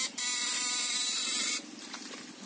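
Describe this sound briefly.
Homemade backpack electrofishing shocker's inverter buzzing while switched on, sending current into the water through the bamboo-pole electrodes.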